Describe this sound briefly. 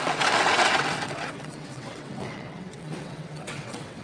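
Engine assembly-line sound: metal parts clink sharply a couple of times.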